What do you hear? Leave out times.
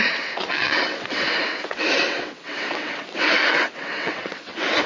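A person breathing hard.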